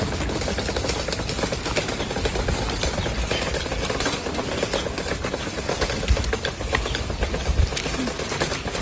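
Small wheels of a wire shopping trolley rattling over paving stones, a faint, rapid, continuous clatter.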